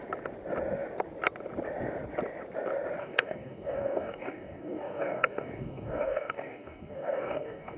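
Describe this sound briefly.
Mountain bike rattling and clicking over a bumpy dirt singletrack, with many sharp knocks at uneven intervals.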